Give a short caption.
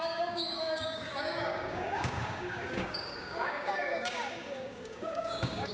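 Basketball being dribbled and bouncing on a hardwood gym floor, with players and onlookers talking and calling out throughout, all echoing in a large hall.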